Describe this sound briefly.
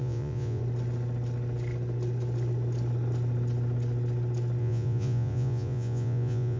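Lapidary grinding machine's motor humming steadily while an opal is ground wet on the 600 wheel, with faint irregular scratchy ticks of the stone against the wheel and the water.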